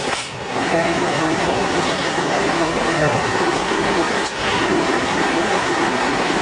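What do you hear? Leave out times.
A Haas VF-2D vertical machining center running, a steady mechanical hum with a faint whine.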